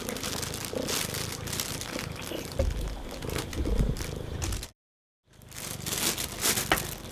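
Close rustling and crinkling of fur and denim as cats move and are stroked on a person's lap, with scattered soft clicks and thumps. The sound cuts out completely for about half a second just after the middle.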